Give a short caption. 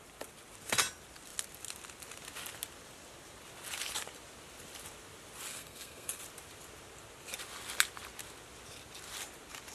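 Rotting, fibrous plant stalk being torn and picked apart by hand: scattered crackles and snaps of splitting fibres with soft rustling.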